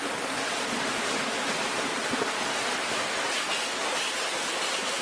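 Outburst flood water rushing steadily through a breach in an earthen sand dam and down a flume, a continuous even noise like a waterfall.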